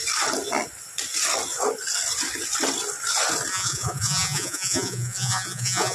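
Metal spatula scraping and clinking against a steel kadai in many irregular strokes, stirring sugar syrup as it boils.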